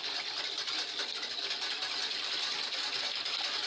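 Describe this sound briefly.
Metal wire whisk beating liquid gelatin in a glass bowl: a fast, steady run of wires scraping and ticking against the glass.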